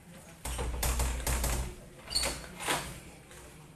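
A burst of knocking and rubbing with a dull low rumble, about a second long, followed by two shorter knocks.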